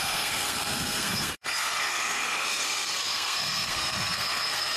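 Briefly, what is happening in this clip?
Electric rotary polisher running steadily with a high-pitched motor whine as its foam buffing pad works a painted steel door panel.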